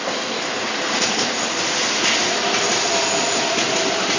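Keihan 9000-series electric train passing close on a curve: a steady running rumble with a thin, high wheel squeal and light clicks of wheels over rail joints, growing slightly louder.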